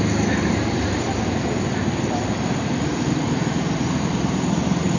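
Steady outdoor ambience of insects chirring, with a faint low hum underneath; the sound cuts out completely for a moment near the end.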